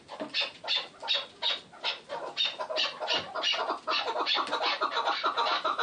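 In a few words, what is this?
chukar partridge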